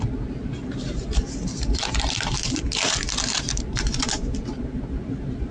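Hockey cards pulled from an opened foil pack: a quick run of papery rustling and card-stock clicks, starting about one and a half seconds in and lasting about two seconds, with a few faint ticks of card handling before and after.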